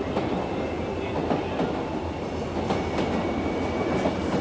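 Subway train running, heard from inside the carriage: a steady rumble of wheels and running gear, with scattered clicks and knocks at irregular moments.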